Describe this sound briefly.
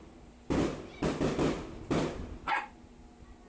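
Firecrackers and fireworks going off in a string of sharp bangs, each with a short echoing tail.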